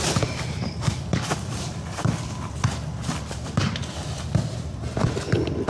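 Soccer ball being kicked and juggled: a string of sharp, irregularly spaced thuds, roughly one a second, with footsteps shuffling in dry leaf litter.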